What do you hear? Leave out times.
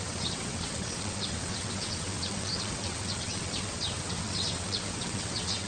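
Eurasian tree sparrows chirping.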